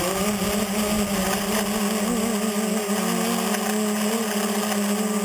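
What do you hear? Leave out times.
Quadcopter's electric motors and propellers buzzing steadily in flight, heard from a camera on the frame, the pitch wavering slightly as the throttle shifts.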